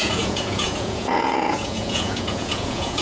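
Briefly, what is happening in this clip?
Pet crow in a wire cage: sharp metallic clicks and clinks against the cage wire.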